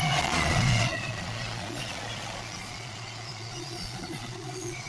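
Freightliner Class 66 diesel locomotive passing close by, its two-stroke V12 engine loudest about a second in. It is followed by the steady rumble of loaded container wagons rolling past, with thin high squealing tones from the wheels.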